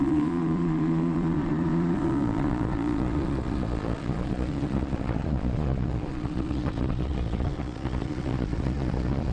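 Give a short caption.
Yamaha 300 hp four-stroke outboard running at speed with a steady drone, over the rush of water and wind as the boat planes.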